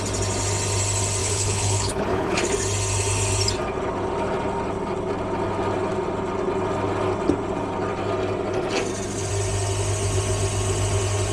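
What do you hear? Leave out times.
Bench pillar drill running a hole saw that cuts through a bracing plate: a steady motor hum under the rasping grind of the saw teeth.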